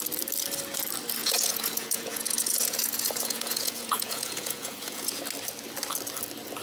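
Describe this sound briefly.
Scattered light clicks, taps and small rattles of plastic and metal parts being handled and fitted during reassembly of a trolling motor's head, over a faint steady hum.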